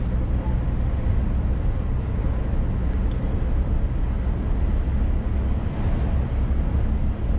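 Steady cab noise of a Scania S500 truck driving on a wet highway: engine drone mixed with tyre noise on the wet road.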